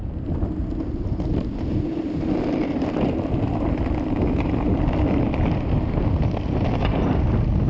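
Wind buffeting the microphone while riding an electric skateboard, over a steady low rumble of the board rolling on the road.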